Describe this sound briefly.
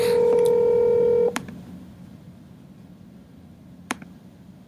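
North American telephone ringback tone on an outgoing call.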